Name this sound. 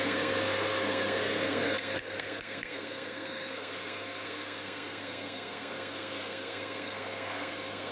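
vacuum cleaner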